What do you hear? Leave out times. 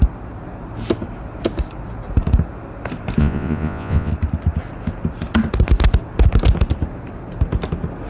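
Computer keyboard being typed on in short, irregular bursts of keystrokes with pauses between.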